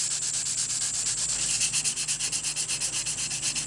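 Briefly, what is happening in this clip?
Sandpaper rubbing on a wooden stand base, hand sanding in quick back-and-forth strokes.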